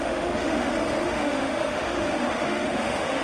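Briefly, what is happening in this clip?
Air ambulance helicopter climbing overhead: loud, steady rotor and turbine engine noise.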